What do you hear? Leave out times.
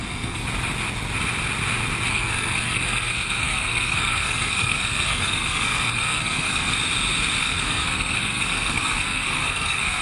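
Group of motorcycles cruising at highway speed: steady engine drone mixed with wind and road rush.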